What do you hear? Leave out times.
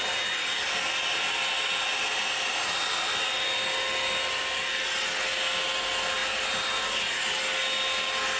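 Revlon Perfect Heat Perfectionist 2-in-1 dryer brush running.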